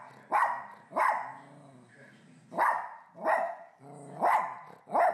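Small terrier barking sharply seven times in quick, uneven succession, with a low growl in some of the gaps.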